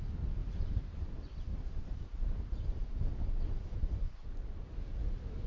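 Strong wind buffeting the camera microphone: a loud, gusty low rumble that rises and falls.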